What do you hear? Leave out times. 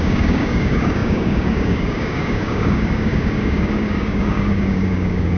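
Suzuki B-King motorcycle's inline-four engine, heard from the rider's helmet with wind rushing over the microphone at speed.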